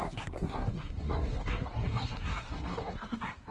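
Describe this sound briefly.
A pug breathing hard and grunting as she runs, heard very close up from a GoPro mounted on her harness.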